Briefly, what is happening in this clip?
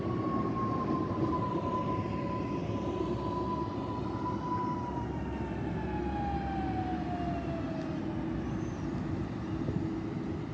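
Electric multiple unit train moving past close by, its wheels rumbling on the rails.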